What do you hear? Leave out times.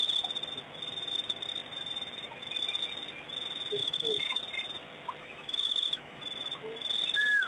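Night insect chorus at a waterhole: crickets chirping in repeated trains.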